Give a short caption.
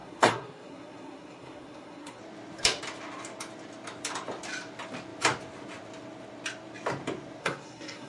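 A hard drive being slid and fitted into the metal drive bay of a steel PC case.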